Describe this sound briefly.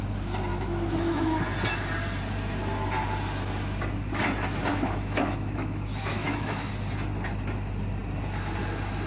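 Tracked excavator's diesel engine running steadily while the bucket digs mud out of a water-filled ditch.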